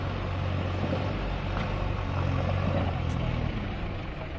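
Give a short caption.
JCB backhoe loader's diesel engine running as the machine pushes and spreads gravel, the engine note swelling and easing several times as it works. People talk in the background.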